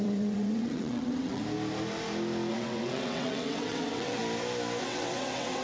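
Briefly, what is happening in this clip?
Super stock 4x4 pulling truck engine at full throttle dragging a sled.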